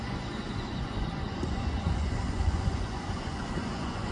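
E259-series Narita Express electric train running away through the station, a steady low rumble of wheels on the rails.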